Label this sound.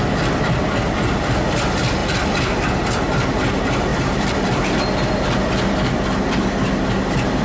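diesel locomotive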